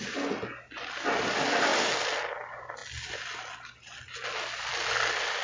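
A soap-soaked sponge squeezed by gloved hands in a basin of thick foamy soap water: wet squelching of foam and suds in repeated long swells, loudest about one and a half seconds in.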